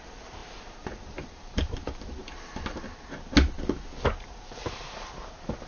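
A handful of faint, sharp clicks and light taps, the loudest about three and a half seconds in, from small handling of the plugged-in monitor and its power cord, over quiet room tone.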